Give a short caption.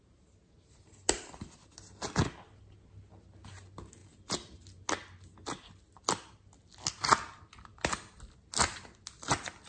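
Soft clay and slime being stretched, pulled apart and folded by hand, with irregular sticky clicks and pops.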